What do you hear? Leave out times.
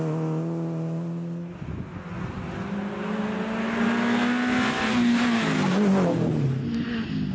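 Renault Clio Sport rally car's four-cylinder engine revving hard, its pitch climbing and dropping again and again through gear changes and braking.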